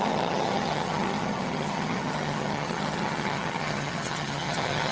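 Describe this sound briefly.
Jeep Wrangler JL Rubicon engine running under way, heard from inside the cabin with road and wind noise.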